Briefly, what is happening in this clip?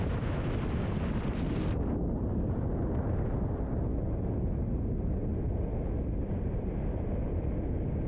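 Heavy wind buffeting the microphone over the steady rumble of a moving vehicle.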